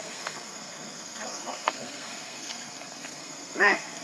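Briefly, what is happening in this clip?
Steady faint high hum of insects.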